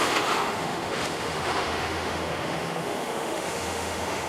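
Steady wind noise on the microphone, with a faint low hum underneath.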